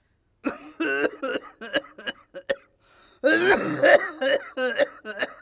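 A man coughing hard in two bouts of hacking and throat-clearing, the first starting about half a second in and a heavier one from the middle on. It is the persistent cough of a beedi smoker, which medicines have not cured.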